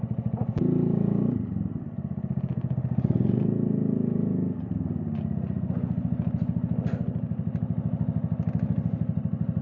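Keeway Cafe Racer 152's single-cylinder engine running through an Akrapovic full-system exhaust with its dB killer fitted, putting along at low speed with an even pulse. It gets louder twice, about one second and about three seconds in, then settles back to a steady low beat.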